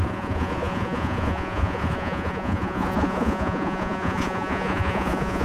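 Steady street traffic noise: a low rumble under an even hiss, with a few faint ticks in the second half.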